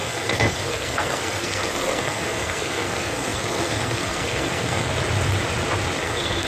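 Diced potatoes simmering in oil and spiced water in a nonstick kadai, a steady sizzling hiss as the water cooks down to soften them. A few light spatula knocks against the pan come about half a second and a second in, and again near the end.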